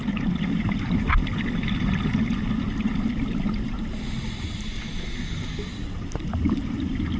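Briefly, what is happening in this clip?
Scuba diver's regulator breathing heard underwater.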